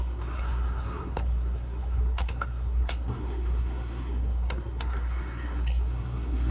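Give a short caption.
A foil ration pouch crinkling and crackling in the hands as chocolate peanut spread is squeezed out of it, with scattered sharp clicks over a low steady hum.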